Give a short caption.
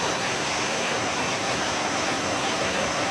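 Waterfall pouring into a pool: a steady, unbroken rush of falling water.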